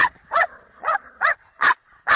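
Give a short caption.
Small dogs barking at play.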